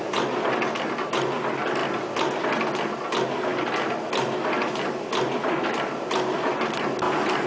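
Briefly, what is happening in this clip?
SKY-201A automatic rope tipping machine running, a continuous mechanical clatter with sharp clicks repeating at an even rhythm as it cycles through feeding braided rope and forming its celluloid-film hook tips.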